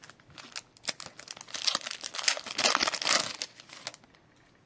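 Foil wrapper of a 2010-11 SP Authentic hockey card pack crinkling and tearing as it is opened, a rapid run of crackles for about four seconds that stops abruptly.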